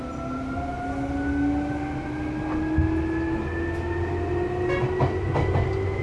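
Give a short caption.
Seibu 2000 series electric train under way. Its motor whine rises steadily in pitch as the train gathers speed.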